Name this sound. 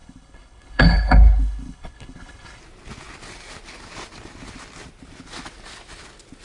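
metal parts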